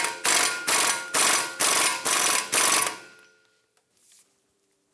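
Impact wrench hammering an axle nut down in about seven short trigger bursts, roughly two a second, for about three seconds, then stopping.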